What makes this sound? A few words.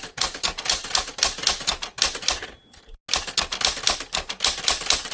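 typewriter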